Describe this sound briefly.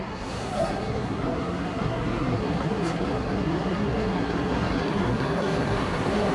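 R188 subway train running on the track with a steady rumble and clatter of wheels.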